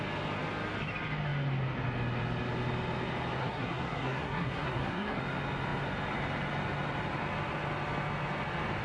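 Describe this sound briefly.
Car engine heard from inside the cabin while driving a lap of a race circuit, running at fairly steady revs over road and wind noise.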